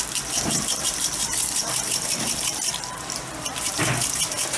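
Melted butter and liquid bubbling over low heat in a stainless steel pot, crackling with rapid, irregular small pops. A soft knock about four seconds in.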